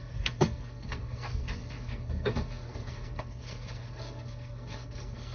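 A few light clicks and taps, two sharper ones close together about half a second in and fainter ones after, over a steady low hum.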